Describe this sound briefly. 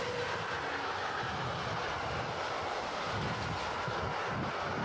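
Freight train passing close by.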